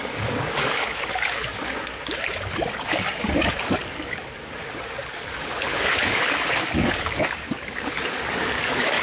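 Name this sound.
waves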